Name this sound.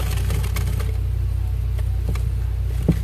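room tone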